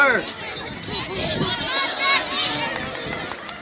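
Several voices shouting and calling out across a soccer field from players and sideline spectators during play, with the loudest shout right at the start.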